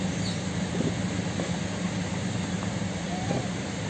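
Steady outdoor background hiss over a low hum, with a couple of faint short chirps about three seconds in.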